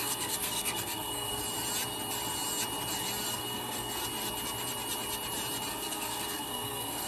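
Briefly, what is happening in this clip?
Podiatry electric nail drill running steadily with a high whine, its sanding burr grinding down a thickened, crusty fungal toenail with a continuous rasp.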